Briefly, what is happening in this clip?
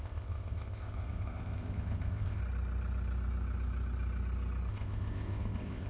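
Caterpillar compact track loader's diesel engine idling steadily.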